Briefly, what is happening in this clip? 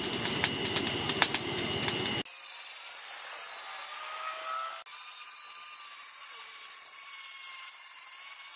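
Angle grinder's abrasive disc grinding a steel axe head cut from a car leaf spring: a steady hissing scrape.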